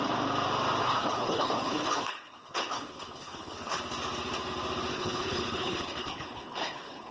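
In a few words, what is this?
ATV engine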